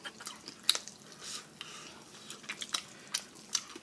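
Eating sounds close to the microphone: scattered light clicks of utensils against a bowl or plate, with chewing.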